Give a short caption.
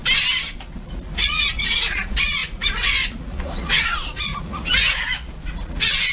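A flock of seagulls calling close by, many overlapping squawks in a dense, constant chorus.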